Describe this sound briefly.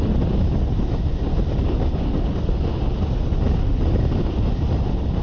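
Steady road noise of a Jeep driving, engine and tyres, with wind buffeting the microphone.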